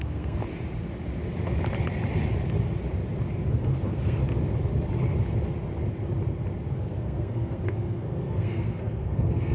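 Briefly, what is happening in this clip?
Steady low rumble of a vehicle driving along a road, engine and tyre noise, with wind noise on the microphone.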